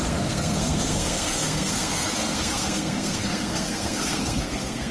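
Twin Mercury outboard motors running at speed, a steady rumble mixed with the rush of water from the boat's wake.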